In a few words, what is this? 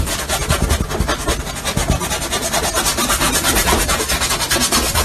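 paintbrush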